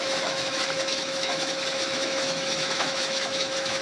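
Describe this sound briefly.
Twin-shaft shredder's cutter discs chewing through rubber tyres: a steady grinding with a constant motor whine and many small crunches.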